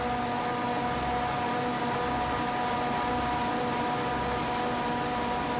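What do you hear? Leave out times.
Machinery of a plastic granulation (pelletizing) line running: a steady hum of several tones over constant mechanical noise, with a slow low pulsing underneath.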